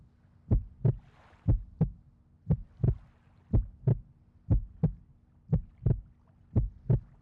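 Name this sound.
drumbeat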